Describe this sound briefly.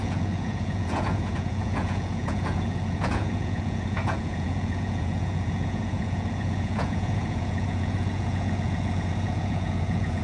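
A semi truck's diesel engine running steadily, with scattered sharp knocks and clanks.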